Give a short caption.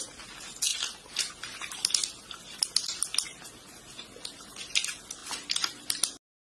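Typing on a laptop keyboard.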